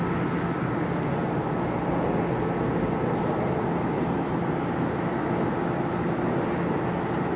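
Steady ambient noise of a busy bus station waiting hall: an even rumble with a constant low machine hum and no distinct events.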